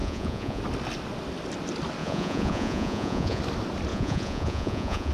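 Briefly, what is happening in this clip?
Sea kayak paddling close under cliffs: paddle strokes splashing while the sea washes and swirls against the rocks around the boat. Wind buffets the deck-mounted camera's microphone with a low rumble.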